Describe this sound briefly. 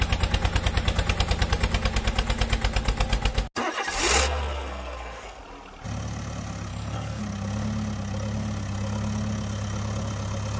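Vehicle engine sounds in several cuts.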